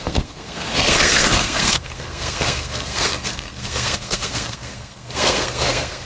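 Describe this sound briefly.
Tent nylon rustling and crinkling as the inner tent's corners are handled and hooked into the flysheet, in several bursts.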